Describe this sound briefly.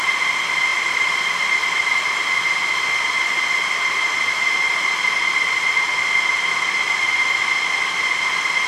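F-16 fighter jet engines starting up: a loud, steady high-pitched whine with several overtones.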